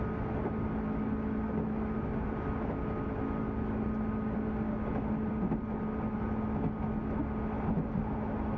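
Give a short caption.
Running noise heard inside a JR 205 series 600-subseries electric train motor car. The traction motors, fitted with external cooling fans, give a steady hum at an even speed over the rumble of the wheels on the rails, with a few light clicks.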